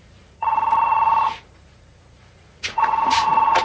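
Desk telephone ringing twice, each ring a trilling two-note tone lasting about a second, with a short pause between them.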